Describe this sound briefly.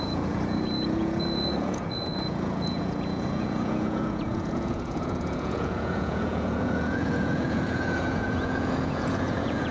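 Hero Splendor motorcycle's small single-cylinder four-stroke engine running under way, its pitch rising slowly as it pulls, over steady wind and road noise.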